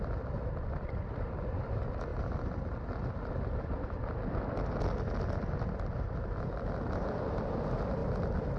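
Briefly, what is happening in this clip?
Steady rushing wind noise over the microphone of a camera on a road bike riding at about 42 km/h, mixed with road noise.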